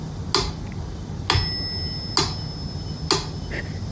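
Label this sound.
ticking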